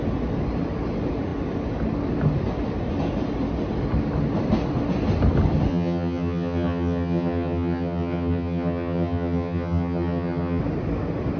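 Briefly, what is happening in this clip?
Inside a moving R160B subway car on the N line, the train runs steadily with rail noise and a constant motor hum.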